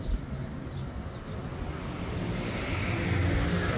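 A car approaching along the street, its engine and tyre noise growing steadily louder.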